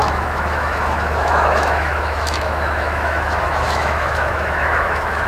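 Saab 39 Gripen fighter jet's engine heard as a steady rushing jet noise while the jet flies low.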